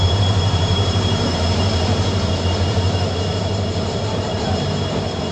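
Passenger coaches of the 11312 Hassan–Solapur SF Express rolling past close by. There is a steady rumble of wheels on the rails, a low hum, and a thin, steady, high wheel squeal.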